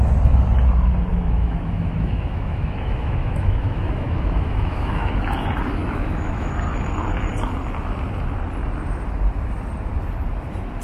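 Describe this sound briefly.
City street traffic noise: a steady hum of cars on the road.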